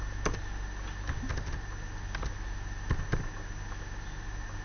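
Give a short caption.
Keystrokes on a computer keyboard: short clicks in small irregular clusters as numbers are typed, over a steady low electrical hum.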